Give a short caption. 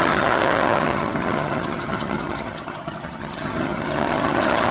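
Small electric motors spinning objects and wire arms, making a mechanical buzzing rattle.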